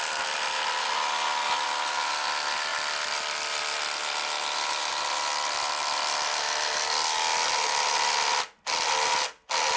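A compact cordless impact driver hammering steadily as it drives a long screw into a timber beam. Near the end it switches to three short trigger bursts while the screw struggles to pull tight and flush.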